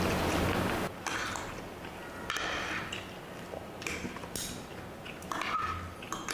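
Metal spoon and fork scraping and clinking against a glass baking dish while scooping up thick lomi noodles, in short irregular scrapes and clicks.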